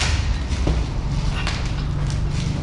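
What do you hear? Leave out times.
Hand-tool and parts handling while a motorcycle handlebar is fitted.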